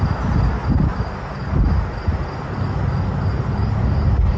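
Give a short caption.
Insects chirping in a steady, evenly repeating high pulse, over low gusts of wind buffeting the microphone.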